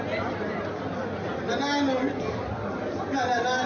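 Chatter of a crowd in a large hall, with a louder voice breaking through about two seconds in and again near the end.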